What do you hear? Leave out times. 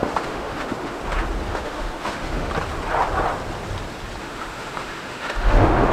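Mount Etna erupting: a continuous rushing rumble scattered with crackles.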